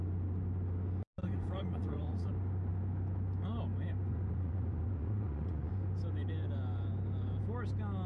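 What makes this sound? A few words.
car interior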